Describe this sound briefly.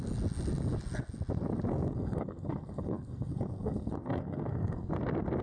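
Wind buffeting the microphone in a steady rumble, with spells of a fly reel's ratchet clicking as line is reeled in and given to a hooked sea trout.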